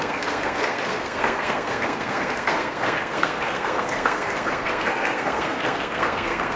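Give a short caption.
A brief near silence.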